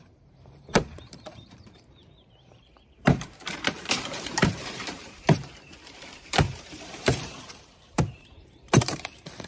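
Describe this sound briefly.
Kent pattern bushcraft axe chopping into wood: a long series of sharp, irregularly spaced strikes, about twenty in all.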